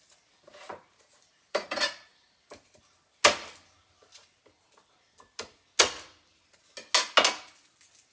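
Chinese cleaver striking a wooden cutting board: about half a dozen sharp chops at uneven intervals, with a few fainter taps between them.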